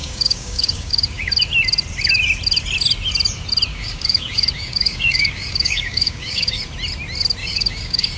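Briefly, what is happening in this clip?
Birds chirping with many short, quick falling notes over a steady, fast-pulsing insect chorus, with a low steady rumble underneath.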